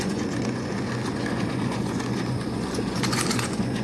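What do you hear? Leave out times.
Hands breaking open a chocolate surprise egg and its plastic toy capsule and handling a paper instruction sheet: scattered crinkles and rustles with a few sharp clicks.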